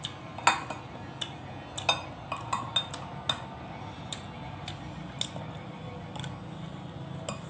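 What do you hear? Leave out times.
Metal spoon clinking and scraping against a dish while eating: a string of about twenty sharp, irregular clinks.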